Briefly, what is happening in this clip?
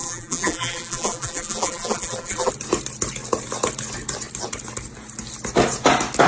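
Metal spoon stirring thick chocolate cake batter in a stainless steel mixing bowl, scraping and clinking against the bowl in a quick, uneven rhythm.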